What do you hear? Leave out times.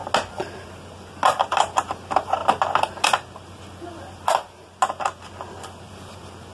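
Irregular sharp clicks and taps of small hard plastic and metal parts being handled on the underside of a Toshiba Portégé R700 laptop during disassembly: screwdriver, screws and cover panels.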